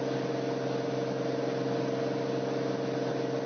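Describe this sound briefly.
Cirrus SR20's single piston engine and propeller running with a steady drone.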